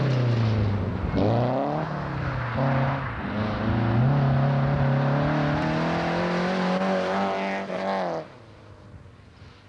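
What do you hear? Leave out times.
Rally car engine at full throttle on a gravel stage, its note climbing and dropping back several times, with a hiss of tyres on gravel.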